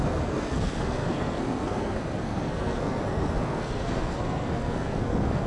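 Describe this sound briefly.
Airflow rushing over the microphone of a camera riding on a radio-controlled hotliner in flight.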